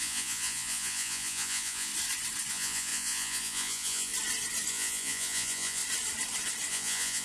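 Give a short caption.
Small hand-cranked blower whirring steadily as it is turned, forcing air into the fire that heats a bandsaw blade joint for brazing, with the rush of the blown flame.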